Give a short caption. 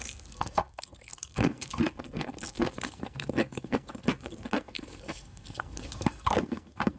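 Close-miked chewing of pieces of chalk and clay coated in a creamy paste. A fast run of crisp crunches is broken by short pauses between bites.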